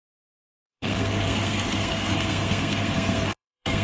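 Steady motor hum with hiss, like a kitchen appliance running. It starts abruptly about a second in, cuts out briefly near the end, and starts again.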